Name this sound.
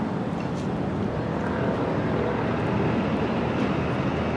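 traffic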